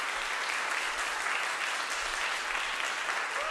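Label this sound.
applause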